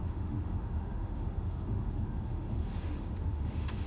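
Steady low rumble of a car's idling engine, heard from inside the cabin.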